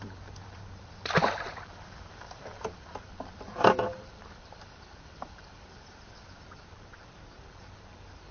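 Two short, sharp knocks about two and a half seconds apart, the second the louder, with a few faint clicks between and after them, over a steady low rumble.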